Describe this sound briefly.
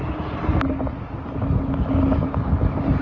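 Passenger carriage of a steam-hauled train running at speed, heard at an open window: a steady heavy rumble of wheels on rails, broken by sharp clicks, with wind buffeting the microphone.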